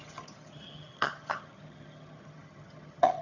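The last of a pour of water into a cooking pan at the very start, then three short sharp clinks of kitchen utensils: two close together about a second in and one near the end.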